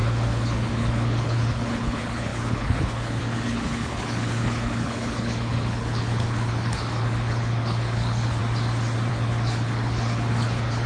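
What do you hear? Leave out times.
A steady low hum of a running motor or engine.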